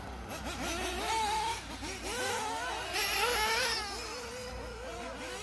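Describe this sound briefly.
Mugen Seiki MBX8 1/8-scale nitro buggy with a Bullitt B221 engine lapping a dirt track: the small two-stroke glow engine revs up and down through the straights and corners.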